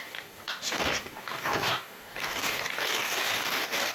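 Plastic-and-foil MRE food pouches crinkling as they are handled and put down, in irregular crackles with a short pause about two seconds in, then steadier crinkling.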